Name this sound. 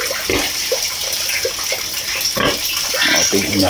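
pig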